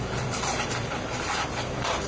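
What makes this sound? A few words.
clicker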